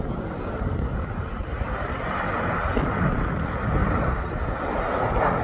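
Jet airliner on landing approach: a steady rush of jet engine noise that grows a little louder through the middle, over a low rumble.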